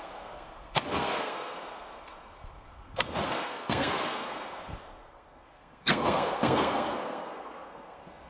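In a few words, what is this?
pistol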